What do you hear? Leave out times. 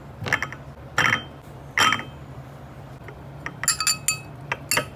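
Glassware clinking.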